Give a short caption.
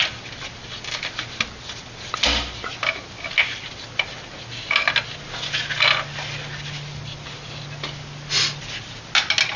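Scattered light metallic clicks and clinks of hand tools and parts being handled at the engine's timing chain as the timing chain wedge is worked out.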